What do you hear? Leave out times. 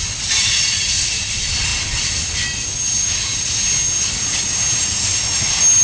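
Railroad tank cars of a freight train rolling past at steady speed: steel wheels rumbling low on the rails under a loud high hiss.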